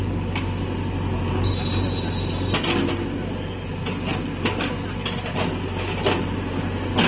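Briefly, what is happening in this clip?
JCB 3DX backhoe loader's diesel engine running steadily while its backhoe bucket digs through earth and broken concrete, with scattered knocks and scrapes of the bucket against concrete and stone.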